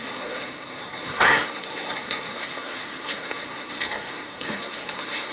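Burning house: one loud, sharp crack about a second in, over a steady low background noise with faint scattered crackles.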